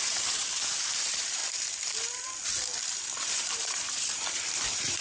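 Corn leaves and weeds rustling and crackling as someone pushes through a cornfield on foot, with footsteps and two louder brushes, about two and a half seconds in and near the end.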